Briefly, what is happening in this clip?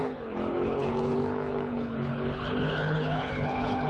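Dodge Charger doing donuts: the engine revs up and down again and again.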